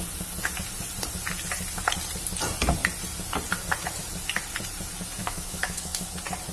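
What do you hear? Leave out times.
Onion pakoda fritters deep-frying in hot oil: scattered small crackles and pops with light stirring sounds from a perforated metal skimmer.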